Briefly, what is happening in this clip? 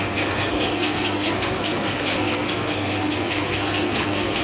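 Rolling shutter motor running steadily in the down direction, unloaded on a bench, driving toward its lower limit switch. Its electric motor hums while the open spur gears and limit-switch screw mechanism tick with a fast, even rhythm.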